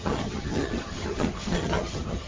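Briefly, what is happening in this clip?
A towel being rubbed over a damp dog's coat: soft, irregular rustling strokes, faint, with the dog panting.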